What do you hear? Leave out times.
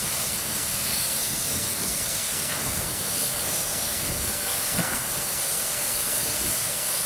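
Steam hissing steadily from the standing steam locomotive 3801, a C38 class 4-6-2 Pacific, escaping around its front cylinders and from above the boiler.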